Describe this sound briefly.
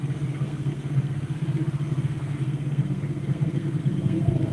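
An engine running steadily at idle.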